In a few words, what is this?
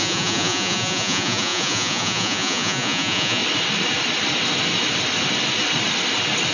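frying food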